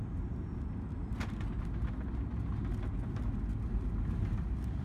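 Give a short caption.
Cabin sound of a Boeing 737-900ER with CFM56-7B engines landing: a steady low rumble.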